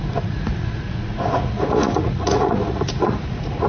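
Handling noise close to a phone's microphone: a run of soft, irregular taps and knocks starting about one and a half seconds in, over a low steady hum.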